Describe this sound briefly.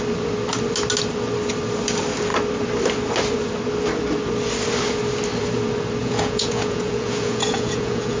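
Sparse plastic clicks and taps from handling an opened Philips under-cabinet CD player, its front-panel buttons and CD mechanism.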